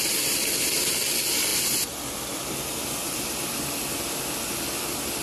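Thinly sliced beef sizzling as it fries in a cast-iron pan, a steady hiss that drops suddenly in level about two seconds in. A single sharp click comes near the end.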